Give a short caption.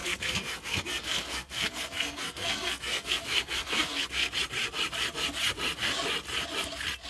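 Hand saw cutting through a wooden pole in rapid, even back-and-forth strokes.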